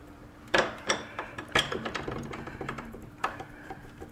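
Sharp metal clinks and knocks as the long steel swingarm pivot bolt is worked into the swingarm and frame of a Triumph Tiger 800XCx: about four distinct clinks with lighter ticks between them, the loudest in the first two seconds.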